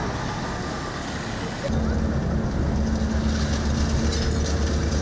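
Volvo excavator's diesel engine running steadily close by, coming in sharply about one and a half seconds in, with scattered clatter of rubble toward the end.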